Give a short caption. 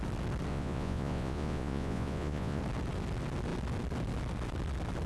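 Loud motor of a small remote-controlled vehicle, picked up by its onboard camera microphone, running continuously with its pitch rising and falling as the throttle changes.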